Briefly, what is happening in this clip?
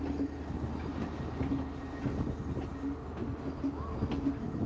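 Passenger train coaches running over a curved viaduct, heard from an open doorway: a steady rumble of the wheels with irregular clacks.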